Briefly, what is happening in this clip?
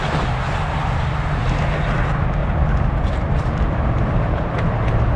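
Steady wind rumble on the microphone over a constant hiss of tyre and road noise from a fat bike rolling along, with no single event standing out.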